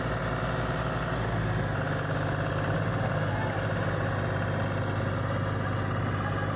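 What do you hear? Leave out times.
John Deere 5038 tractor's diesel engine running steadily at low speed.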